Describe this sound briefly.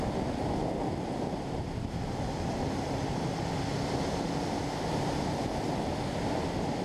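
Loud, steady wind rush on the microphone of a camera riding on a moving motorcycle, with the engine's drone faintly underneath.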